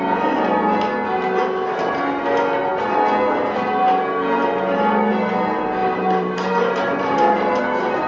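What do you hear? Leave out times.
Church tower bells in change ringing: a full-circle peal of several bells struck one after another in a steady, even rhythm, their tones overlapping, heard from the ringing chamber beneath them.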